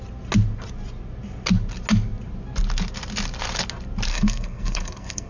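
Trading cards being handled and sorted on a tabletop: three sharp taps and clicks in the first half, then soft rustling and sliding of cards.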